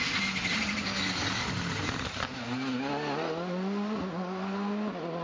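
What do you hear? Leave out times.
Small hatchback rally cars, among them a Peugeot 106 and a Renault Clio, passing one after another on a tarmac stage. Their engines rev hard, the pitch climbing through each gear and dropping at shifts and under braking.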